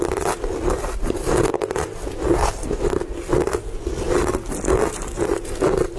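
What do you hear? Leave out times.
Crunching and chewing of crumbly coloured sweet ice, with sharp crackles as it is bitten and broken apart.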